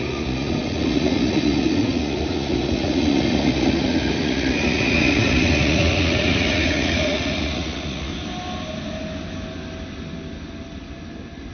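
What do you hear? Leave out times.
Electric regional train of double-deck coaches running past.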